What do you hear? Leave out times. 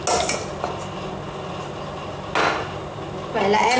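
Metal kitchenware knocking.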